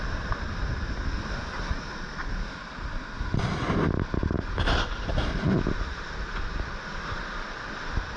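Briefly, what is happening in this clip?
Outdoor ambience on a rocky coastal track.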